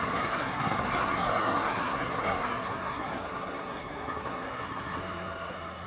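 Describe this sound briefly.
Road and engine noise of a car driving, heard from the dashcam inside the car.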